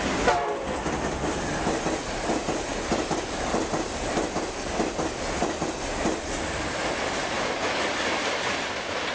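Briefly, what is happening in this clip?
Electric passenger trains passing at speed on the electrified main line: a loud, steady roar of wheels on rail with clattering over the joints.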